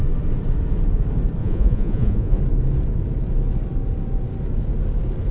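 A steady low rumbling noise, heaviest in the deep bass.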